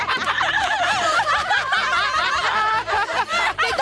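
Several women laughing together, their voices overlapping.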